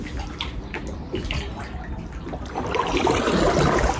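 Water trickling and dripping around a paddled canoe, with the splashes of paddle strokes growing louder about three seconds in.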